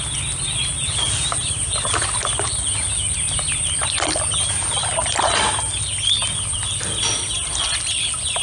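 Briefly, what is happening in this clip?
Ducklings peeping in short high calls.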